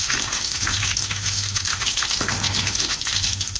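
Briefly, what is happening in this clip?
Hot cooking oil in a kadai sizzling steadily, with mustard seeds and fenugreek seeds crackling and popping in it as they fry.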